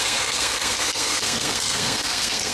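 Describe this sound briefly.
Minced mutton kebab patties shallow-frying in hot oil in a pan: a steady sizzle.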